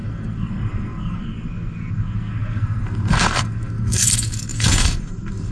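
Three short bursts of clattering or rattling from small hard objects being handled, the last the loudest, over a low steady hum.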